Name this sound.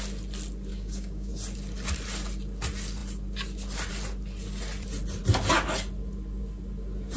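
kitchen tap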